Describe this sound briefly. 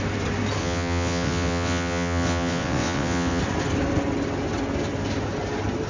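Landini Vision 105 tractor's diesel engine running steadily while towing an İrtem 1200 fertilizer spreader.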